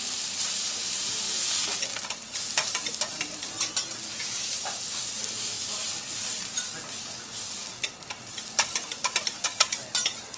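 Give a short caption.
Steel spatula and fork scraping and clicking on a hot teppanyaki griddle over a steady sizzle.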